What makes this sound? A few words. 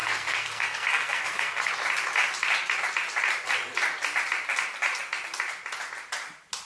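applause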